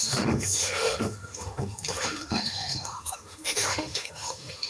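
Eating by hand: wet chewing and mouth sounds, with fingers squishing and mixing soft khichuri on a ceramic plate, heard as a scatter of small irregular clicks.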